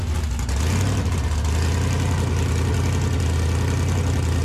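Sand rail's engine just fired up and idling loudly with a steady low rumble, settling into an even idle within the first second.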